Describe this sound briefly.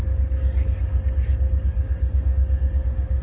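Wind buffeting the microphone, a low fluttering rumble.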